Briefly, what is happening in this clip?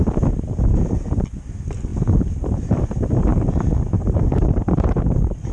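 Mountain bike riding over sandstone slickrock: wind rushing over the camera microphone with the rumble of tyres on rock and the bike's rattles and knocks.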